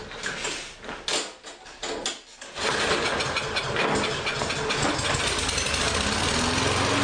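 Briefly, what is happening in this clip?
Lawn-Boy push mower's small four-stroke engine starting on a shot of starting fluid and running.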